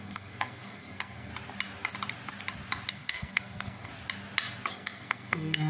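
A metal spoon stirring melting white chocolate in a ceramic bowl, clicking and scraping against the bowl's sides in irregular light taps, about two or three a second.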